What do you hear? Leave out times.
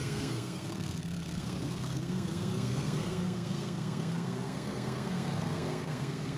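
Engines of several four-cylinder demolition derby cars revving over one another, their pitches rising and falling.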